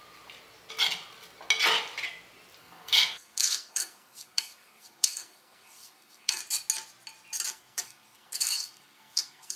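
A metal spoon stirring spice-coated raw clam meat in a black pot, scraping and clinking against the pot in short, irregular strokes that begin about half a second in.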